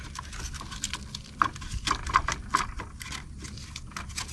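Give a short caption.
Small plastic clicks, knocks and scrapes as a 2007 Toyota Camry's ABS control module is worked loose and pulled straight off its hydraulic unit.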